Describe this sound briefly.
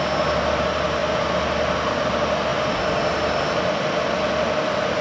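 Correa A-10 CNC bed milling machine running under power: a steady machine hum with one constant whining tone.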